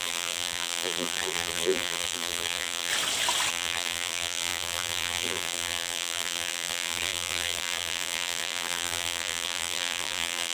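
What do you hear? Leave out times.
Water trickling and splashing steadily in a shallow stream.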